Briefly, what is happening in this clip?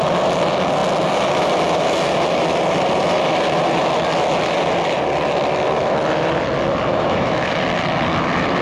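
A pack of 150cc karts' small engines running together in one steady, unbroken drone.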